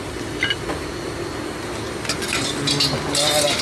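A few faint clinks and scrapes of broken clay roof tiles and rubble, as under footsteps, with a denser patch of sharp clinking near the end.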